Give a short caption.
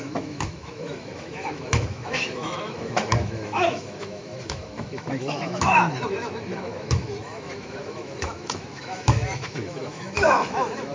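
Footvolley ball being kicked and headed back and forth in a rally.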